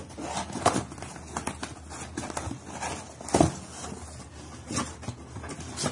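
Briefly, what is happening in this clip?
Cardboard shipping box being opened by hand: tape pulled off and the flaps forced open. It makes a run of irregular rustles, rips and knocks.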